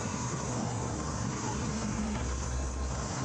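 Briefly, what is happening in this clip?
A road vehicle passing close by.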